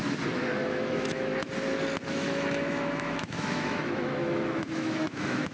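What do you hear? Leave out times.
Aerial firework shells bursting in about a dozen sharp bangs at irregular intervals. Underneath runs the continuous engine note of GT race cars on the circuit, one tone slowly rising in pitch.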